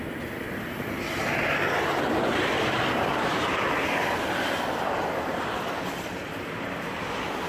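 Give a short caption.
Even rushing rumble of an approaching Norfolk Southern diesel freight locomotive, mixed with wind on the microphone, swelling and fading a few times.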